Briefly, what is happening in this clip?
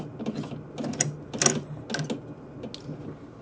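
Industrial sewing machine with a roller presser foot stitching leather slowly, stitch by stitch: irregular sharp clicks of the needle and mechanism over a low steady motor hum.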